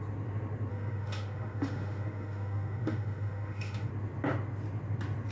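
Light clinks and knocks of a glass measuring cup against a glass flour jar and its lid as flour is scooped out, a few scattered strikes with the sharpest about three-quarters of the way through, over a steady low hum.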